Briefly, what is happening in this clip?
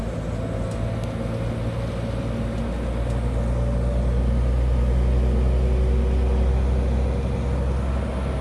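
Passenger train running, heard from inside the carriage.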